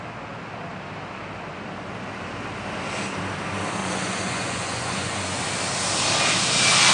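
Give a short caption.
City street traffic: cars and motorbikes going by.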